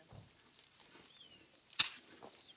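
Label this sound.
tyre valve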